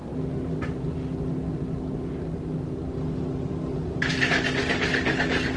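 A steady low hum, joined about two-thirds of the way through by a fast, even rattling of a drink bottle being shaken.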